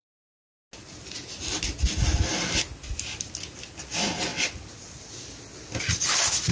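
Hands rubbing and pressing folded cardstock to smooth down a strip of tape: paper rustling and rubbing with a few light taps, starting about a second in, and a sharper knock near the end.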